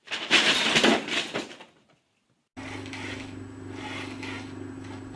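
Paper bag crackling and rustling loudly for about two seconds as a cat tangles with it. After a short gap a steady low hum with hiss starts and keeps on.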